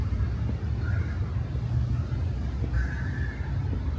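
City street ambience: a steady low traffic rumble with a hiss over it, and two brief higher-pitched calls or honks about one second and three seconds in.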